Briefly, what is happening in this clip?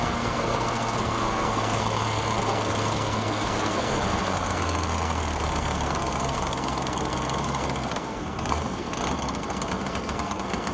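A 125cc two-stroke kart engine heard onboard.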